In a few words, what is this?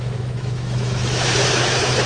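waves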